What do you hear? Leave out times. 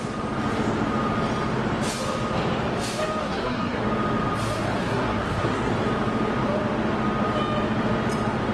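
Curbtender garbage truck's diesel engine running steadily to drive the hydraulics, with a steady whine, as the raised body dumps its load. Scattered knocks and clatter come from recyclables falling out of the tipped body.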